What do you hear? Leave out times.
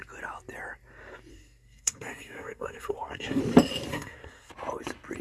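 A man whispering to the microphone.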